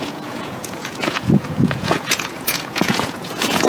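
Irregular footsteps and scuffing knocks, a few a second, starting about a second in, made by someone moving about on the stony riverbank.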